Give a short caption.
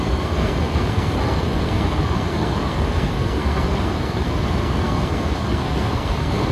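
Steady rush of falling and running water: a rocky creek.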